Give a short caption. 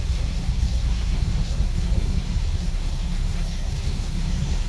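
Steady low rumble of a double-decker bus engine and running gear, heard from inside the cabin as it creeps along in traffic.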